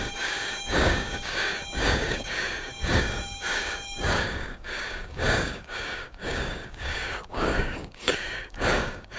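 Heavy, fast panting, about two breaths a second, from a man out of breath after straining to lift a fallen, heavily loaded motorcycle.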